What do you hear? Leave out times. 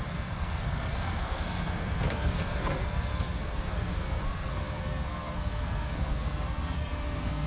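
Cat 335 and Volvo crawler excavators working topsoil: a steady low diesel rumble from their engines, with a few sharp knocks from the digging.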